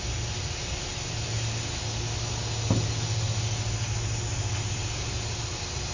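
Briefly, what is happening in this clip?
Steady background hiss with a low hum, broken by three light taps of the steel separator plate and gasket being handled on the aluminium valve body.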